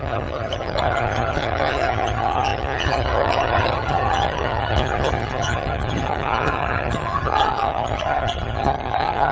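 Basketball dribbled on a hardwood court during live play, as repeated low bounces, with arena crowd noise and voices in the background.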